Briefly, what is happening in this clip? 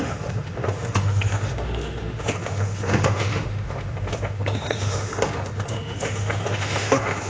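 A metal spoon scrapes and clinks irregularly against the inside of a stainless steel pot while stirring thickened milk rice pudding (payesh). A low steady hum runs underneath.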